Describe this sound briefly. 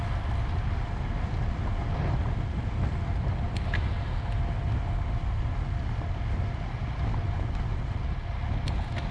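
Wind buffeting the microphone with a steady road and tyre rumble, as from a camera on a bicycle riding at racing speed. A faint steady whine runs underneath.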